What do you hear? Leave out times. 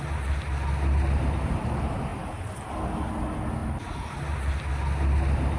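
Highway traffic passing, the noise rising and falling in three swells as vehicles go by.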